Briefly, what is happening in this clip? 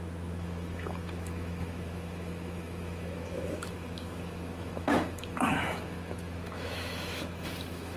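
A person gulping a drink from a glass jar, with small wet swallowing sounds over a steady low hum.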